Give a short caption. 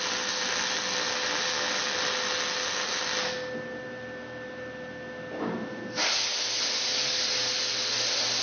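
MIG welder welding in a car's rear package tray extension panel.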